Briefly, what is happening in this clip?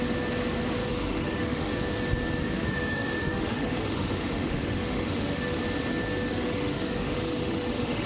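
Dates bubble-washing and high-pressure spray washing machine running: a steady rush of water spraying and churning, with a constant machine hum underneath.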